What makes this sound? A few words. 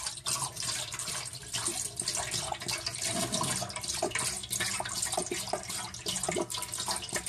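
pouring liquid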